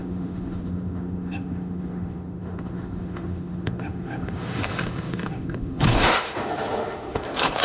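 Three shotgun shots at incoming ducks: one about five and a half seconds in, ringing out afterwards, then two more in quick succession about a second and a half later.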